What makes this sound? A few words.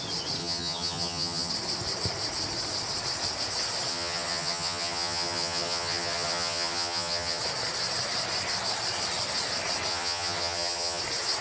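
insects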